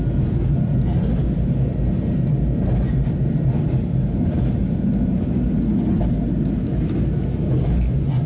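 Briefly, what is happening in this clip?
Interior running noise of a narrow-gauge electric railcar in motion: a steady rumble of wheels on the track.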